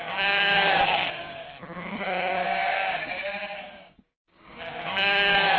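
Goat bleating: two long bleats, then the same pair of bleats again after a brief gap.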